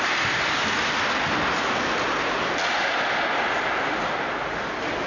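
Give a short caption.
Ice hockey play in an ice rink: a steady hiss of skates on the ice, with a few sharp knocks of sticks and puck.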